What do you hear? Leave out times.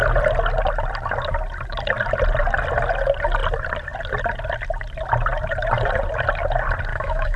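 Muffled water rushing and sloshing against an underwater GoPro housing mounted beneath a moving kayak, over a steady low rumble.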